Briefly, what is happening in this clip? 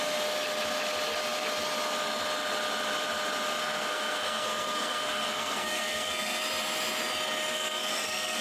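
Hoover CleanSlate carpet and upholstery extractor (wet vacuum) switched on: its suction motor spins up and runs with a steady whine.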